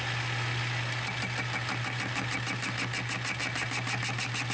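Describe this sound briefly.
Metal lathe running, its motor humming steadily, as the tool takes a light facing cut across a rough casting, the uneven surface giving a fast, even rhythmic chatter.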